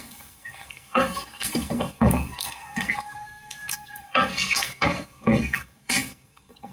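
Wooden spoon stirring chicken pieces through a thick yogurt-and-onion paste in a metal pot: a string of short, wet squelches and scrapes.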